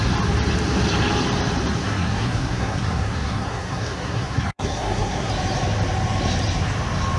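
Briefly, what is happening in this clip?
Steady low rumbling noise.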